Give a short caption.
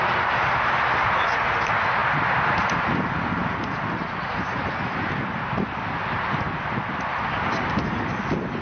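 Indistinct voices of spectators and players across an outdoor soccer field, with no clear words, over a steady background hiss.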